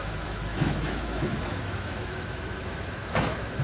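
Suzuki Vitara SUV's engine idling with a steady low rumble. A thump comes about a second in, and a car door slams shut shortly before the end.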